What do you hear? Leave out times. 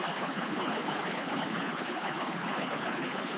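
Steady rushing of circulating water and bubbles in a large aquarium.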